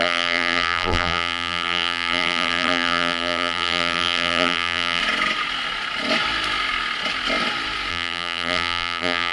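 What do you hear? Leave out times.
Dirt bike engines running on a rough trail ride, the throttle opening and closing so the pitch keeps rising and falling. There are louder surges about a third and just over half the way in, with clatter and scraping from the bike over the rough ground.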